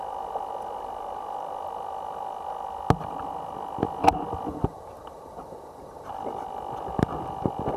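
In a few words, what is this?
hum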